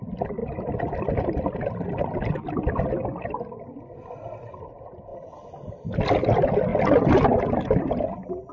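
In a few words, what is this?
scuba bubbles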